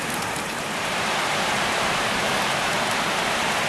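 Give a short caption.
Rain and wet snow falling on leaves and ground: an even hiss throughout.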